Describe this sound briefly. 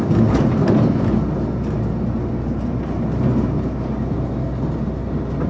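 Manx Electric Railway tram running along its track: a steady rumble and hum of wheels on rail.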